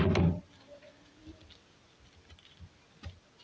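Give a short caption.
A run of separate knocks and thuds from objects being handled and set down on a table.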